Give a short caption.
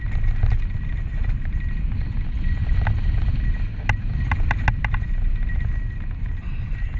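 Santa Cruz Tallboy LTC mountain bike riding fast downhill on a dirt trail: low wind rumble on the microphone with tyre noise and the bike's rattle over the ground, and a steady high-pitched whine throughout.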